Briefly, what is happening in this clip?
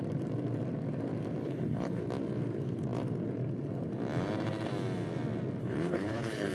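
A pack of small underbone racing motorcycles running together, many engines revving at once with overlapping rises and falls in pitch.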